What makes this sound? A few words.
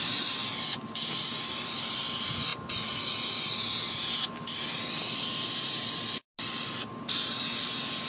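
spray can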